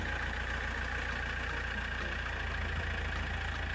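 Small engine of a miniature DIY tractor running steadily, with a fast, even putter.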